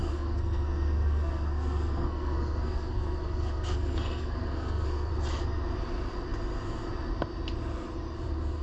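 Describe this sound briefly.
Steady low rumble with a constant machine hum.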